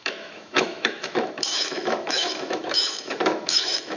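Ratchet wrench clicking in repeated strokes, about one every two-thirds of a second, undoing a bolt; a few separate knocks of metal come first.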